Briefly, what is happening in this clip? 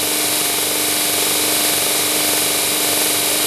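Bench grinder motor driving a homemade belt grinder: the abrasive belt running.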